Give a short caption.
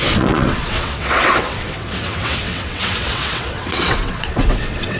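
Scattered knocks, clicks and rustles of a person getting up from a wooden chair, fetching a paper towel and sitting back down to wipe his sweaty face.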